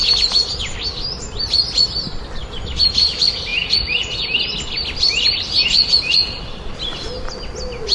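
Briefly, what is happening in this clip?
Woodland birds singing in spring.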